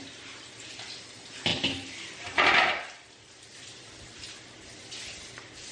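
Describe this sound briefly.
A wooden spoon scraping and knocking against a large stainless steel mixing bowl and disposable aluminium foil pans as noodle casserole mixture is scooped out and spread, in a run of irregular clatters.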